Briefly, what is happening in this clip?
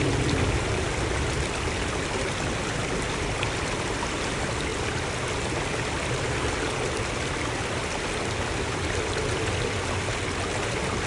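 Shallow rocky stream running steadily over stones, a constant rush of water, with a few faint clicks now and then.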